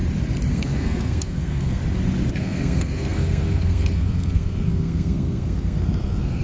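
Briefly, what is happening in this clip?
Stainless spoon and fork clinking and scraping against a ceramic plate while eating, in scattered short clicks. A steady low rumble of road traffic runs underneath and is the loudest sound.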